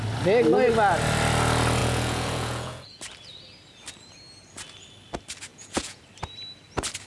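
A motor scooter's small engine running with a steady low hum and a rising rush of road noise, with a brief man's voice over it. It cuts off abruptly about two and a half seconds in. Then comes quieter open-air ambience with scattered light clicks and faint high bird chirps.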